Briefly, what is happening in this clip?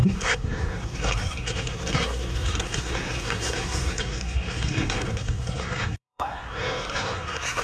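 Off-road wheels rolling and skidding down a rocky dirt trail.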